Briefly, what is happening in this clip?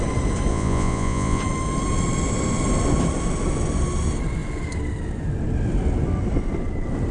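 Exway Atlas 4WD electric skateboard's motors whining under load in fourth gear, over a steady rumble of wheels and wind.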